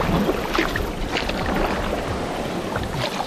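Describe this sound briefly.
Water splashing and sloshing in irregular small bursts.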